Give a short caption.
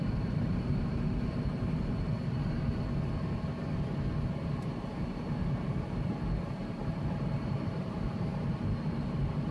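Vehicle engine and road noise heard from inside the cabin while driving.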